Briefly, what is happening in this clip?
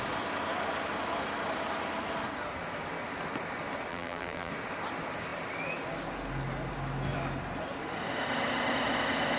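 Street sound at a car fire scene: a fire engine's motor running steadily.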